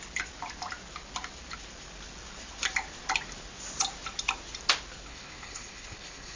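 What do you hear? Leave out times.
Liquid streaming from the orifice of an Elcometer viscosity flow cup into a glass beaker, making irregular small drips and splashing clicks over a steady hiss.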